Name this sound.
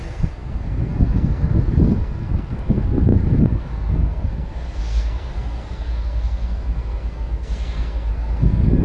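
wind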